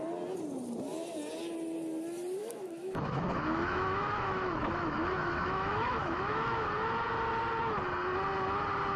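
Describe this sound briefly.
Semog Bravo sprint buggy's engine revving up and down as it drives toward the camera on a gravel track.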